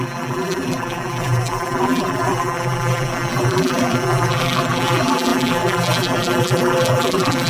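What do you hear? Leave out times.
Toro zero-turn riding mower's engine running steadily as it mows through leaf-covered grass.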